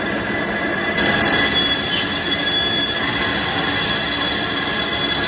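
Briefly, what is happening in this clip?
An old W&B vertical turret lathe cutting metal: steady machining noise with a high, steady squeal from the tool, and a few faint clicks.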